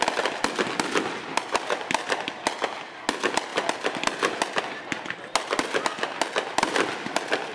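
Aerial fireworks bursting one after another: a dense run of sharp bangs and crackles, several a second.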